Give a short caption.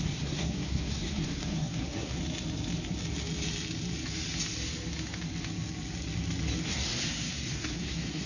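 Kobe beef sizzling on a hot teppanyaki steel griddle.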